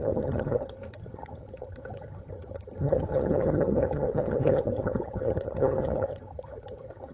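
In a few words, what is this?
water bubbles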